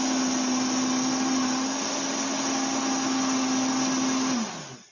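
Old Vitamix blender motor running steadily, blending a fruit-and-greens smoothie. It is switched off about four and a half seconds in and winds down, its pitch falling as it stops.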